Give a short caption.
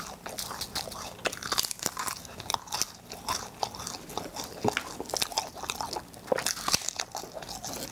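Close-miked eating of cola-flavoured popping candy: a dense, steady run of small crackling pops and crunches.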